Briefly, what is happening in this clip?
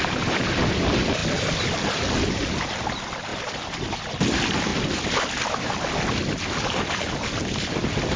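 Wind buffeting the microphone over the rush and splash of water along a small sailing boat's hull under way. The noise changes abruptly a few times.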